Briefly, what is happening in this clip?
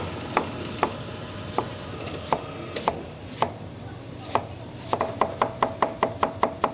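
Chef's knife chopping vegetables on a plastic cutting board.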